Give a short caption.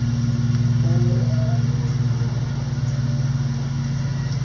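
A steady low mechanical hum, like a motor or engine running, runs throughout. Over it, chickens give a few soft, short clucks now and then.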